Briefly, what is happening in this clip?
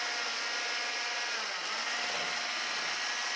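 1000 W electric hand mixer running with its twin beaters whipping milk and whipped-cream powder into chantilly cream, a steady motor whine. Its pitch sags briefly a few times and recovers.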